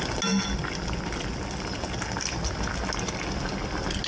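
Shrimp sinigang broth boiling gently in a stainless steel pan, a faint bubbling patter. A light clink about half a second in and another click near the end, as the spoon works in the pan.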